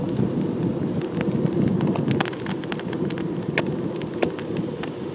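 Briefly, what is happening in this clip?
Kite buggy's wide treaded tyres rolling over a beach covered in shells: a steady low rumble with many sharp, irregular crunching clicks as shells crack under the wheels.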